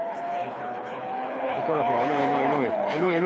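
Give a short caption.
Turbocharged four-cylinder World Rally Car engines driven hard at stage speed, one car after another. The engine note sweeps up and down repeatedly as they rev and change gear.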